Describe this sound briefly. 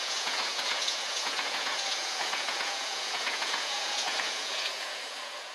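A Southern Class 377 Electrostar electric multiple unit passing through the station at speed without stopping.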